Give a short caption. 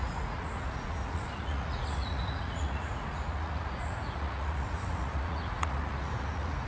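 Birds chirping in the surrounding trees, many short high calls throughout, over a steady low rumble.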